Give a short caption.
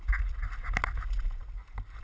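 Downhill mountain bike descending a rocky dirt trail at speed: continuous wind buffeting on the microphone with tyres rattling over dirt and rock, and sharp clatters as the bike hits rocks.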